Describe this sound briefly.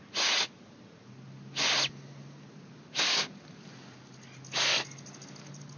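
Bull terrier sniffing hard with its nose in the grass at a gopher hole.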